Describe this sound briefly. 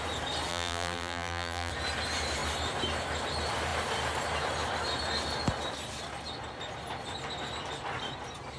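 Heavy earthmoving machinery working: a diesel engine runs steadily under dense clanking.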